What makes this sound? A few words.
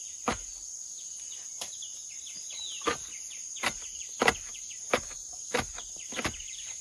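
soil tamping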